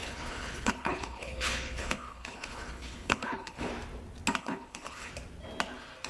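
Metal spoon stirring thick cooked soap in a glazed ceramic slow-cooker insert, scraping and clicking against the sides and bottom at an irregular pace.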